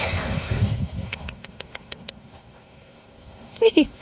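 Meadow insects chirring steadily at a high pitch, with a breathy rush in the first second and a quick run of about eight sharp clicks around one and a half seconds in. A person's voice comes in near the end.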